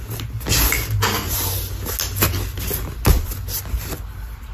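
Hands working sticky blue butter slime, giving irregular small clicks and squelchy pops, with one sharper snap about three seconds in.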